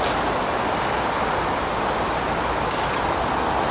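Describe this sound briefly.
Steady outdoor background hiss with scattered short, high chirps from small birds.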